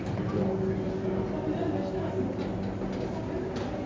Lyon, Cathédrale Saint-Jean, an old minidisc recording from 1999.